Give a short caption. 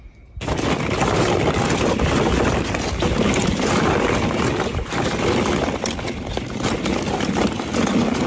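Small die-cast toy cars clinking and rattling against each other and a plastic tub as a hand rummages through them. The clatter comes in several long stretches broken by short pauses.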